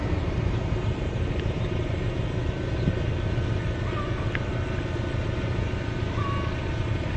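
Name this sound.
vehicle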